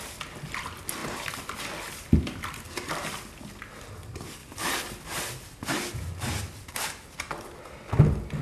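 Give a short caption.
Stiff brush and sponge scrubbing a wet leather sneaker in a basin of soapy water: irregular scratchy strokes and water swishing, with a few louder knocks and splashes.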